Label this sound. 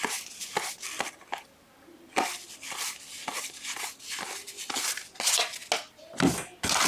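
trading cards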